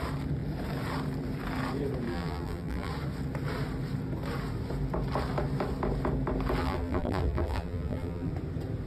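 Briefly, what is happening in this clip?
Hard, dry batashe (sugar drops) clicking, clattering and scraping as they are gathered by hand on a cloth and into a bowl.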